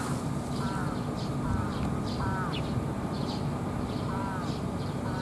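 Birds calling: a short arched call repeating about once a second, mixed with brief high falling chirps, over a steady low hum.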